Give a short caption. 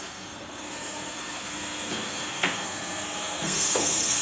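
Automatic CNC disc cold saw running steadily.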